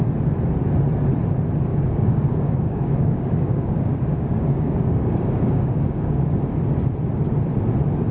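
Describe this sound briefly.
Passenger-cabin noise of an Airbus A350-900: a steady, even low rumble of the engines and airflow.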